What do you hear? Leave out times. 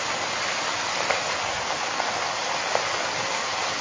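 Steady sizzling hiss from a large aluminium pot of dimlama cooking on a gas stove under its layers of vegetables and herbs, with a few soft knocks as the herbs and cabbage leaves are laid in.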